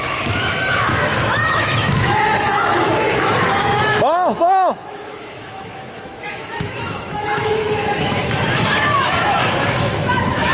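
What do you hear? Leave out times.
Basketball bouncing on a hardwood gym floor during a youth game, amid continuous shouting and chatter from players and spectators in a large hall.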